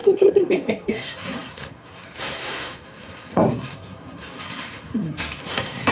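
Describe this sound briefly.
Plastic packaging crinkling and rustling as a stand mixer's clear plastic splash guard is unwrapped and handled, with a few sharp knocks of hard plastic.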